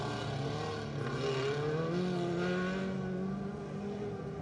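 Several small-displacement stock-car engines (modified cars up to 1800 cc) racing together, their overlapping engine notes rising and falling in pitch as the drivers accelerate and lift off.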